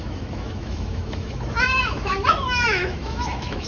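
A young child's high-pitched voice: a couple of short vocal sounds that arch up and down in pitch about two seconds in, over a steady low background hum.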